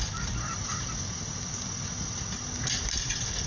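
Bantam chickens pecking at a hanging cabbage and corn treat: sharp pecking taps just after the start and a louder pair about two and a half seconds in, with a short, soft chicken call near the start.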